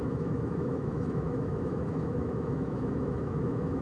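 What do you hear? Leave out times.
Steady cabin roar inside an Airbus A319-100 on approach: engine and airflow noise, deep and even, with no distinct events.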